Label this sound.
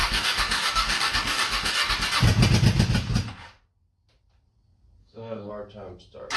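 motorcycle engine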